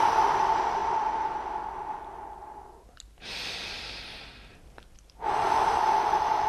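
A man taking slow, deep breaths: each quieter inhale is followed by a long, audible exhale blown out through the open mouth, which fades over about three seconds. A second exhale starts about five and a half seconds in, just after a couple of faint mouth clicks.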